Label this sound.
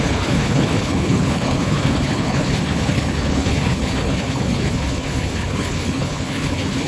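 car engine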